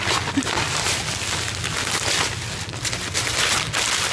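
Packaging crinkling and rustling in short, scattered bursts as items are rummaged out of a gift bag.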